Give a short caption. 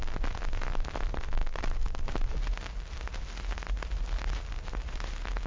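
Hands rubbing and handling the white faux-fur cover of a homemade binaural microphone, heard right at the mic as a dense scratchy rustle over a low handling rumble.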